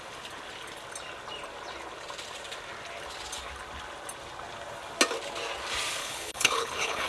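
A thick masala of tomato and yoghurt sizzles steadily in a steel pot over a wood fire as fried beef heart and kidney pieces are tipped in. A little over four and a half seconds in, a spoon knocks against the pot and the sizzling grows louder as the meat is stirred. A second knock comes about a second later.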